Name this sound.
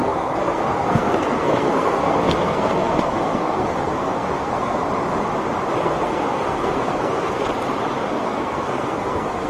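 stream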